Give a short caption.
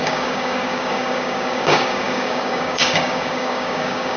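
Pre-war Zeiss Ikon Ikonta 520/2 folding camera being folded shut by hand: a handful of short sharp metal clicks from its struts and front bed.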